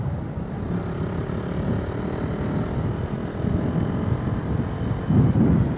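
A Suzuki motorcycle's engine runs steadily as the bike rides along at around 45–50 km/h, gently picking up speed, with wind rumbling on the microphone. The rumble swells louder about five seconds in.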